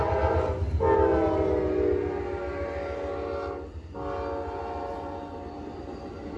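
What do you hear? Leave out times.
Amtrak passenger train approaching and passing, its locomotive horn sounding a chord of several notes in a series of long blasts over a growing low rumble.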